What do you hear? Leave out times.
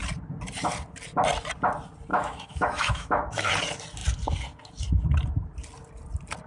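Trowel scraping and tapping on cement mortar, a string of irregular short scrapes and knocks.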